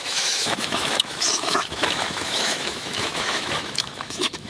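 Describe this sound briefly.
Close-up handling noises of a whole raw chicken being stuffed by hand on a bed of fresh leaves: leaves rustling and crackling with irregular wet scrapes and small clicks.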